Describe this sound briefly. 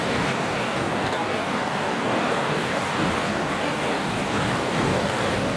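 Small ocean waves breaking and washing up a sandy beach: a steady, continuous rush of surf.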